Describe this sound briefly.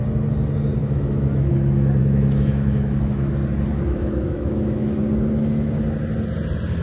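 Car engine idling steadily with a low, even hum.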